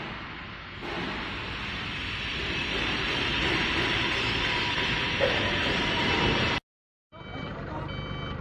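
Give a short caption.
Engine and machinery noise in several short stretches cut apart by brief silences. In one stretch a reversing alarm beeps at an even pace. In another, a forklift's engine runs with a steady low hum while it lifts a load.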